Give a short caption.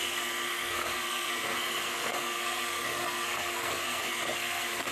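Electric hand mixer running steadily, its beaters whirring through a thick creamy batter in a stainless steel bowl, with a few short knocks as the beaters touch the bowl.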